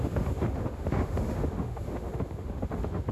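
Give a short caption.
Loud, gusty wind buffeting the microphone, over the wash of breaking surf.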